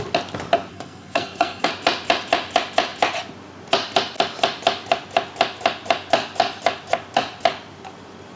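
Chef's knife slicing a peeled potato into thin rounds on a plastic cutting board, the blade knocking on the board with a slight ring. A few scattered taps, then two quick, even runs of about six strokes a second with a short pause between.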